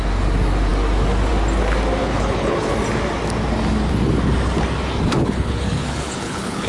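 Steady low outdoor rumble, then a sharp click about five and a half seconds in as the driver's door of a Subaru Impreza hatchback is opened.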